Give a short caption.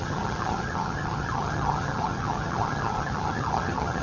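An emergency-vehicle siren in a fast yelp.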